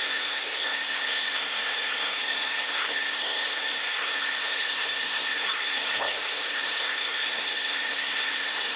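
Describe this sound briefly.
Steel flat-blade screwdriver tip being rubbed back and forth on abrasive paper to dress the blade, a scratchy rasp over a steady high-pitched whine, with two light knocks.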